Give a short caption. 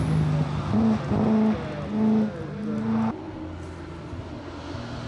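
Mercedes 500 SLC Group 2 race car's V8 engine running hard up a hillclimb, its revs rising and falling in steps as it changes gear and lifts for the bends.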